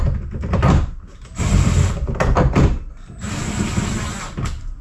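Cordless power driver running in several short bursts, driving the ski pylon's mounting bolts into a Sea-Doo deck. The bolts are run in only loosely for now.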